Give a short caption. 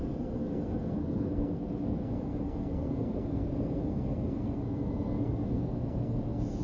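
East Rail Line electric train running at the platform: a steady rumble with a faint low motor hum.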